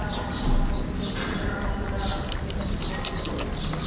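Kittens eating and drinking: rhythmic crunching of dry cat food and the soft lapping of a kitten at a tub of water, with scattered small clicks over a low steady background rumble. There is a louder bump just under a second in.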